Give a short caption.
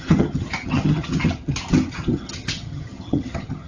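A Staffordshire bull terrier and a Chihuahua play-fighting.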